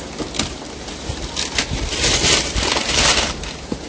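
Masking paper being peeled off a freshly sprayed van panel and bunched up by hand: irregular crinkling, crackling and tearing rustles.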